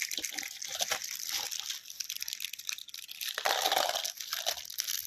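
Plastic-foil candy packets crinkling as they are handled and torn open. Light clicks come from small hard candy balls dropping into a glass bowl.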